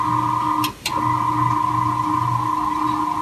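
Electric hospital bed motor running as the bed is lowered to its lowest position: a steady motor whine that cuts out briefly about half a second in, runs again, then stops shortly before the end.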